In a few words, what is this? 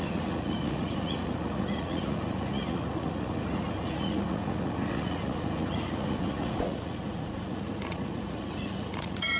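ambience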